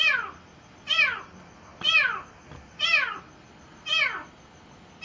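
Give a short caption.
Kitten trapped in a sewer drain, crying.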